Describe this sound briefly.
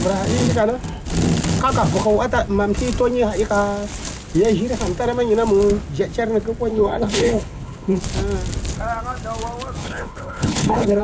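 Men talking to each other, not in English, with dry woven straw matting rustling and crackling now and then as it is handled and sewn.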